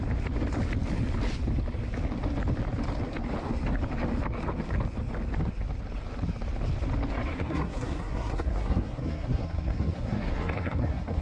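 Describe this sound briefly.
Mountain bike riding downhill on a dry dirt and rock trail: wind buffeting the camera's microphone and a steady tyre rumble, broken by frequent short clatters and knocks as the bike jolts over rough ground.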